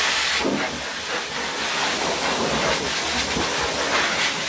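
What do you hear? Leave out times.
Forced-air dog grooming dryer blowing air through its wide hose onto a small dog's coat: a loud, steady rushing hiss that shifts a little as the hose is moved.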